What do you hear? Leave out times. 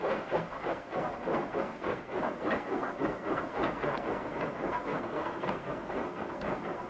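Steam locomotive hauling a loaded freight train.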